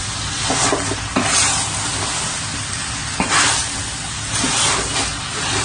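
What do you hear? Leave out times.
Spoon stirring and scraping a thick minced chicken, potato and carrot mixture around a stainless steel pot, with repeated irregular scrapes against the pot over the food's steady sizzle. The flour just added is being stirred in to bind and thicken the sauce.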